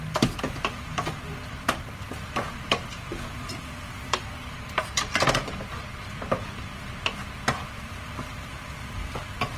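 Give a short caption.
Chicken pieces sizzling steadily in a frying pan.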